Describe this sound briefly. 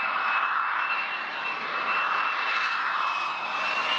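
Lockheed Martin F-22 Raptor's twin Pratt & Whitney F119 turbofans on a low approach.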